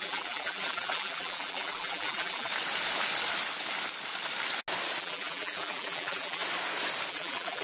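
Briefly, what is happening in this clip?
Small waterfall pouring in thin streams over mossy rock: a steady splashing hiss of falling water, broken by four brief gaps.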